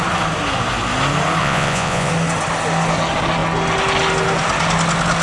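Car engine held at high revs during a drift on loose dirt, with the noise of tyres spinning and sliding over the ground. The revs dip briefly about a second in and climb straight back.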